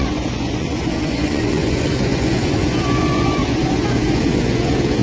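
Steady low rumble of motors with faint voices mixed in.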